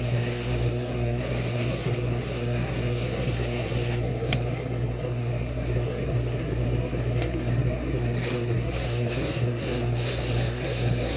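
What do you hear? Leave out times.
A hose-fed steam iron pressing a suit sleeve: the iron rubbing over the cloth and steam hissing in spurts, with a few short clicks, over a steady low electrical hum from the pressing equipment.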